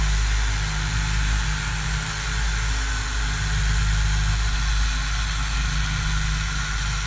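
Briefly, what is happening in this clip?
Corded electric carving knife running steadily as its reciprocating blades saw through gun-case foam: a loud motor hum with a hiss over it.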